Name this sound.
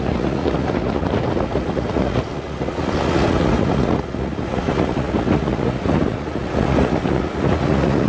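wind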